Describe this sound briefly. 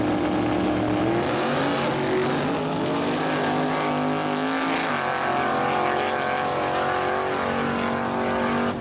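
Drag race car engines idling and revving at the starting line.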